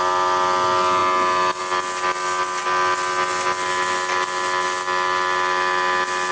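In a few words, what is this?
spray gun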